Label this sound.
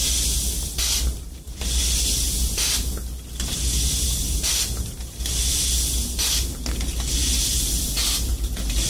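ASMR tools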